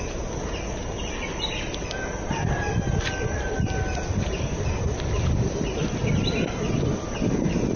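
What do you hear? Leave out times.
Outdoor rural ambience.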